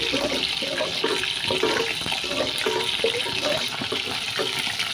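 Curry spice paste cooking in a pot with a little added water, bubbling and sizzling steadily as a wooden spatula stirs it, with many short bubble pops and light clicks of the spatula.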